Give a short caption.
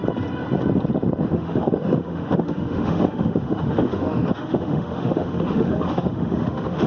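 Wind buffeting the microphone aboard a small outboard-powered skiff under way.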